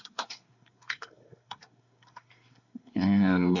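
Computer keyboard keystrokes: a few scattered, uneven key presses over about two seconds, then a man starts talking near the end.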